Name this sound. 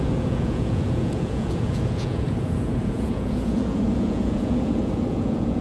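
car wash dryer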